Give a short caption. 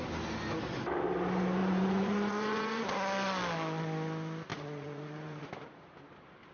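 Peugeot 208 T16 Pikes Peak race car's twin-turbo V6 at full race pace, its pitch repeatedly climbing through the gears and dropping at each shift or lift for a corner.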